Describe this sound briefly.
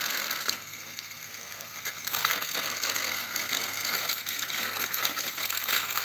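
Battery-powered toy train engines running on plastic track, their small motors and gearboxes whirring with a rattling clatter as they push against each other, with sharp clicks here and there.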